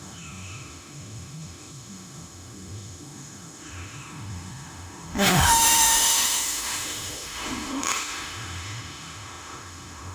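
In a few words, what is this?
air rifle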